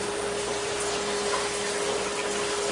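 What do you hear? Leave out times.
A steady machine hum at one constant pitch, over a hiss.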